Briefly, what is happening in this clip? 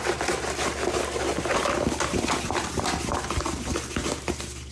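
Rustling and crinkling of a rolled diamond-painting canvas and its paper wrapping as it is flattened and rolled up by hand, in an irregular run of small crackles and rubs.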